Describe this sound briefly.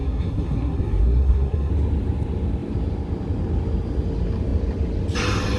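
R46 subway train standing at the platform with a steady low rumble and hum from its equipment, just after a door chime ends.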